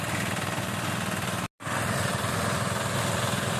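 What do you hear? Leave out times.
Small petrol engine driving an outrigger fishing boat, running steadily under way.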